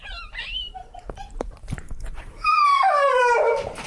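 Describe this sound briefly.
A domestic cat meowing repeatedly: a series of long falling cries.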